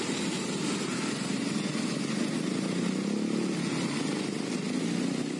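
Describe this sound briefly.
Motorcycle and car traffic passing on a wet road, with engines revving and tyres hissing.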